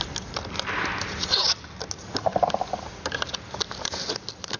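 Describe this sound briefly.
Black vinyl wrap film being handled and pressed onto a car's grille trim: crinkling, light scraping and small clicks.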